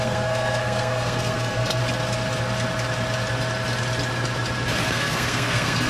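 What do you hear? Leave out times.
Model railroad coal train running on the layout track: a steady mechanical hum with held tones from the locomotives and wheels rolling on the rails.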